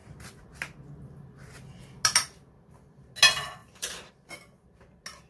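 A metal knife cutting through a baked kunafa and clinking and scraping against the metal baking pan: a run of small clicks, with two loud clanks about two and a half and three and a half seconds in.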